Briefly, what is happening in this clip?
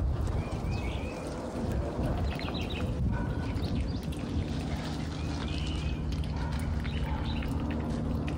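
Small birds chirping and twittering now and then over a low, steady background hum.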